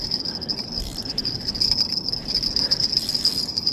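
Crickets chirping in a steady, high-pitched chorus at night.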